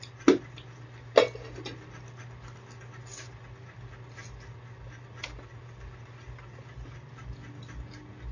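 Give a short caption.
Metal spoons clicking and scraping against plastic plates as people eat, a dozen or so scattered sharp clicks over a steady low hum.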